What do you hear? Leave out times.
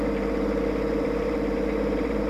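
Kubota B2601 compact tractor's three-cylinder diesel engine idling steadily.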